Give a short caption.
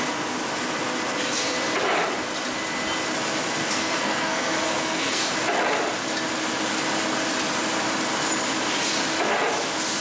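A cold-rolled ribbed steel bar production line running.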